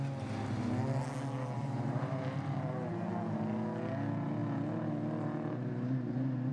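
Several bilcross (folkrace) cars racing on a gravel track, their engines revving together, rising and falling in pitch through the bends.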